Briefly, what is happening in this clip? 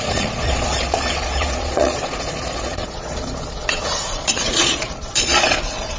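Biryani rice being stirred with a perforated steel ladle into boiling prawn masala in a clay pot: a low steady bubbling with a few sharp clicks.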